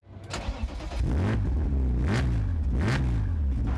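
A car engine running and revving, its pitch rising and falling a few times.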